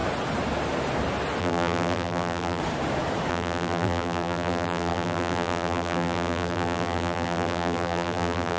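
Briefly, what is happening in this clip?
Water pouring steadily from an inflow pipe into a concrete trout raceway, a constant rushing splash.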